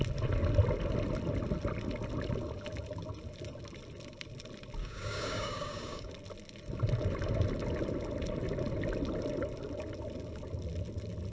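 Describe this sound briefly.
Muffled underwater water noise heard through a camera's waterproof housing: a steady low rushing and sloshing.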